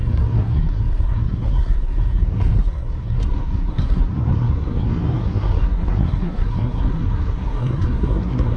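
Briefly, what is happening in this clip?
Car on the move: a steady low road and engine rumble picked up by a dashcam, with a faint steady tone underneath.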